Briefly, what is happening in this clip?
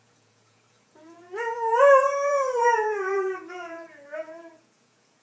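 Afghan hound howling at a television commercial.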